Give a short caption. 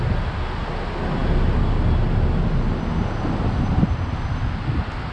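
A 2015 Isuzu NPR HD's four-cylinder diesel engine idling steadily.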